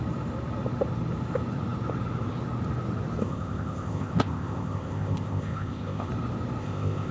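Steady chorus of insects in the trees, with a few sharp taps, the loudest about four seconds in.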